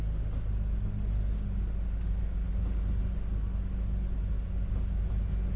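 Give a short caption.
Alexander Dennis Enviro400 MMC double-decker bus under way, heard from the upper deck.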